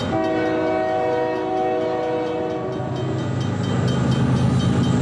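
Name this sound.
train horn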